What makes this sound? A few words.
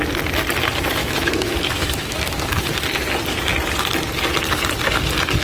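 bicycle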